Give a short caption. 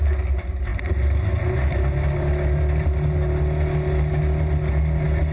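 Side-by-side off-road vehicle's engine running, heard from inside its open cab, loud and continuous.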